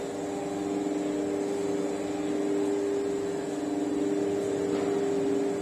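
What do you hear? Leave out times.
Steady mechanical hum of two held low tones that slowly swell and fade, with a faint steady high whine above them.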